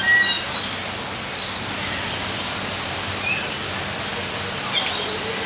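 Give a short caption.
Steady rushing of heavy rain together with a waterfall, with short bird chirps now and then.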